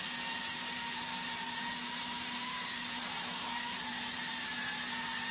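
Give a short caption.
DR-T300A PVC hot-air welding machine running as it welds PVC fabric into a cone: a loud steady hiss of hot air, with a low hum and a machine whine that wavers in pitch.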